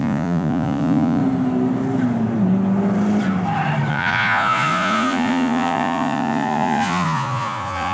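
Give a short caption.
Nissan Silvia drift car's turbocharged SR20 four-cylinder revving up and down again and again through a drift run, with tyres squealing.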